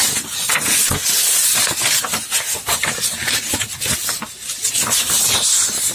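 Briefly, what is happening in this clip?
Sheets of paper being handled and slid over a table: rustling with several sharp taps.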